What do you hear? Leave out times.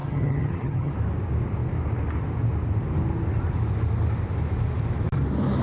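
Car and truck engines rumbling at low revs as several modified vehicles drive out slowly one after another.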